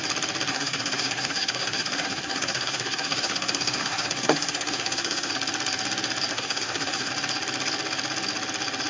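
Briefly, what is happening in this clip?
Film projector running with a steady mechanical clatter.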